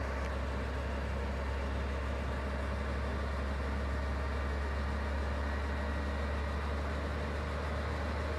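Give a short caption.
FTI fire truck's engine idling steadily with a deep, even hum.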